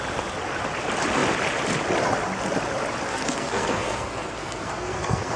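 Steady rushing outdoor background noise, even and unbroken.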